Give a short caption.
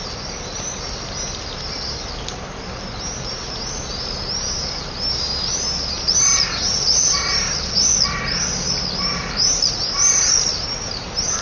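Nature-sound ambience of many small birds chirping and twittering continuously in a high register.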